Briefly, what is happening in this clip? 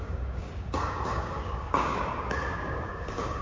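Pickleball rally: paddles striking a plastic pickleball in sharp pops at irregular intervals, ringing in a large indoor hall.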